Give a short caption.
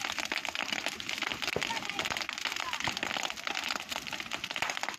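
Bonfire of dry palm fronds and brush burning hard, with dense, rapid crackling and sharp pops.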